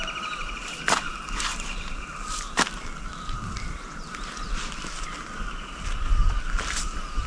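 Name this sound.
footsteps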